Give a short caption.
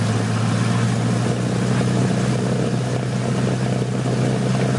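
Light aircraft's piston engine and propeller running, heard from inside the cockpit as the plane rolls over a grass strip.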